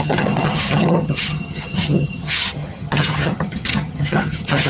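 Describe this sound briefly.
Plastic bags crinkling and a cardboard box rustling while a spray gun and its paint cup are unpacked by hand. The rustles come in irregular bursts, with a few small knocks.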